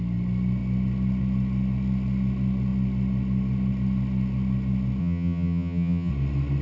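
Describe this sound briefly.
Airboat's engine and big air propeller running at speed, a loud drone that rises and falls in pitch with the throttle.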